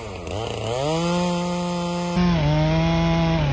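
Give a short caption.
Stihl MS 462 two-stroke chainsaw running at full throttle while cutting through a Douglas fir log.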